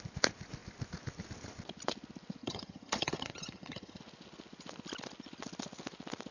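Raindrops striking the camera, heard as irregular sharp ticks and taps, with a louder cluster about three seconds in.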